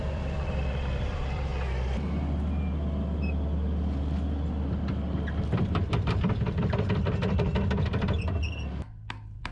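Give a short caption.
Heavy equipment engine running steadily, with scattered sharp clanks and knocks.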